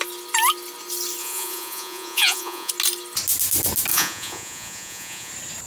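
A gas stove's electric igniter clicking rapidly for under a second as the burner is lit, about halfway through. Before it, a steady hum with two short, high, falling chirps.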